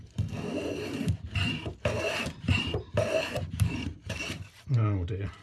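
Record 0311 shoulder plane cutting shavings from the edge of a wooden board in a quick run of about six or seven short strokes. A brief vocal sound follows near the end.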